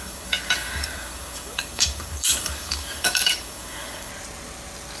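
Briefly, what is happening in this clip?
Kitchen scissors and snow crab shell snapping and clicking as the crab legs are cut and picked apart.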